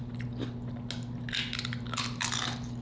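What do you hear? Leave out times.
Close-up chewing and crunching of crisp homemade tortilla chips.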